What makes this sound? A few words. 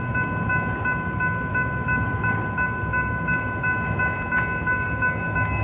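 crossing bell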